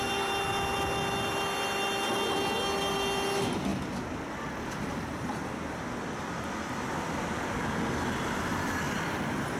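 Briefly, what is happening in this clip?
A tram running on its rails through city traffic, a steady rumbling ride noise.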